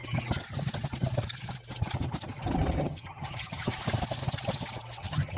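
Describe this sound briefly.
Tap water running and splashing into a stainless steel sink while a metal bowl is rinsed and scrubbed by hand, with frequent clanks and knocks of metal on metal.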